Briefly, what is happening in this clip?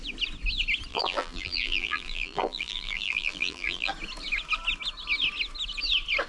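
Many baby chicks peeping without pause in a dense chorus of short, high, falling calls.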